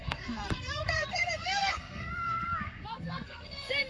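Children's voices shouting and calling out over one another, high-pitched and overlapping, with no clear words.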